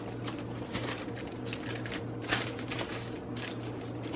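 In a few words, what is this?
plastic sheet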